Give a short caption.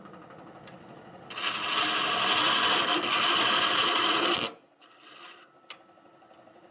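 A turning tool cutting a spinning wood blank on a lathe.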